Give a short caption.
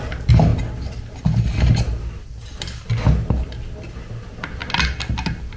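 Irregular light metal clicks and clinks with dull knocks as a Honda CRF80 dirt-bike transmission's gears and shafts are handled and slid into the engine's left crankcase half.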